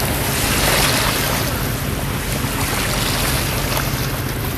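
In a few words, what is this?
ocean waves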